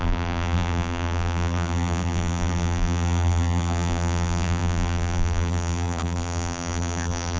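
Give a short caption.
Steady city street ambience: a continuous wash of traffic noise with a low, unsteady rumble underneath and a few faint ticks.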